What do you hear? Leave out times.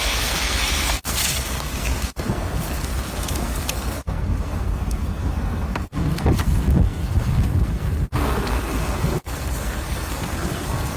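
Pork belly sizzling in a hot stone pot over an open wood fire.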